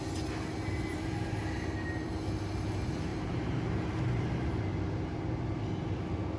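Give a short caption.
Steady low background rumble with a steady hum.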